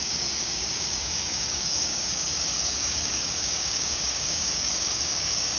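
Spring water running steadily over rocks in a shallow stream and pool, an even rushing hiss with a strong high-pitched edge above it.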